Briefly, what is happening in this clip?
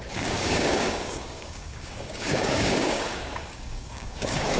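A sand scoop digging and scraping into beach sand and gravel again and again, while a Minelab Equinox 600 metal detector gives a few short beeps at two points.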